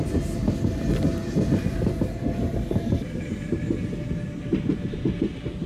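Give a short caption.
Red NStCM metre-gauge electric train passing close, its wheels clattering over the rails in an uneven string of sharp clicks over a low rumble, with a steady electric whine.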